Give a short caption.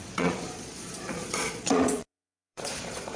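Banana koftas deep-frying in hot oil in an aluminium kadai: a steady sizzle and bubbling, broken by a few knocks of a utensil against the pan.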